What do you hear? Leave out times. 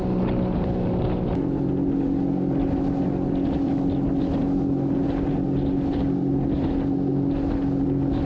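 Sea-Doo personal watercraft engine running steadily at cruising speed across open water, with wind buffeting the helmet-level microphone.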